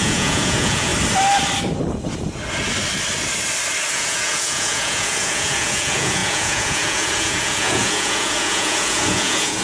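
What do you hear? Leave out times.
Loud, continuous hiss of steam escaping from the open cylinder drain cocks of a BR Standard Class 4 2-6-0 steam locomotive as it draws slowly away, typical of a locomotive starting with its cylinders being cleared of water.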